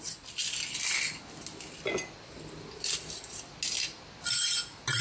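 Metal garlic press and a kitchen knife clicking and scraping against each other as pressed garlic is scraped off the press, in a scatter of short, faint clicks, the last few near the end with a light metallic ring.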